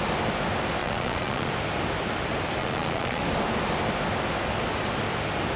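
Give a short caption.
Insects chirping steadily, a faint high pulsing in an even rhythm over a soft background hiss.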